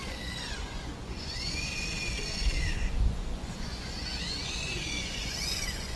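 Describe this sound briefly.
The antenna tracker's pan-and-tilt motors whine in several short moves. Each whine rises in pitch as the motor speeds up and falls as it slows.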